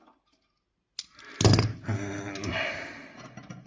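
Metal clicking and rattling of a screwdriver and screw against the steel expansion-slot bracket of a PC case, as the bracket screw refuses to bite. A sharp click comes just after a second in, then a louder clatter about one and a half seconds in that fades out over the next two seconds.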